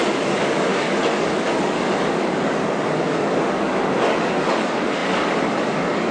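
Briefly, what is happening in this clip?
New York City subway train running on the rails: steady wheel-on-rail noise with no break or change.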